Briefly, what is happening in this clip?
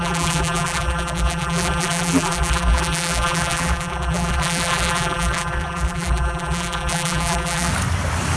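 Small waves washing onto the shore.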